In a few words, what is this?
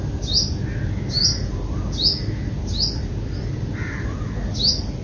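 bird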